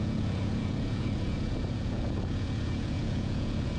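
Motorcycle engine running at a steady cruise while riding, with wind noise over it.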